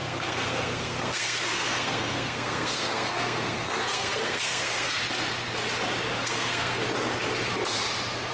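Inline roller hockey play on an indoor rink: a steady low hum and rumble, broken by several sharp knocks of sticks, puck and bodies against the floor and boards.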